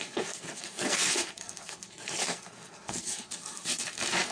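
Bubble-wrap packaging crinkling and rustling in irregular bursts as it is pulled apart by hand.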